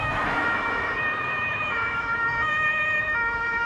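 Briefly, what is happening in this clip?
German two-tone emergency sirens (Martinshorn) on fire service vehicles responding under blue lights, with traffic and engine noise underneath.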